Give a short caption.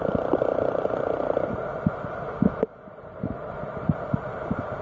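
Muffled underwater sound picked up by a waterproof compact camera held in a rockpool: a steady low water rush with scattered soft clicks and knocks.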